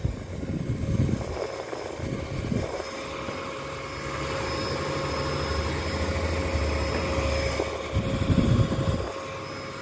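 12 V DC turbo blower fan (a centrifugal blower) running at full speed: a steady whine over a rush of air, with a few low bumps as it is turned in the hand.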